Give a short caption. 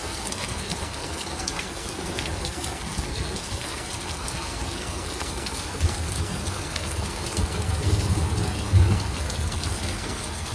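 Thunder rumbling low over a steady hiss of rain.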